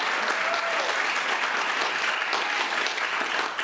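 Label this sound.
applause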